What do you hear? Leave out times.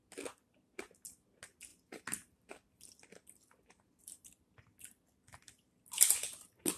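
A person chewing crispy pork skin close to the microphone: a steady run of small crunches and wet mouth clicks, with a few louder crunching bites.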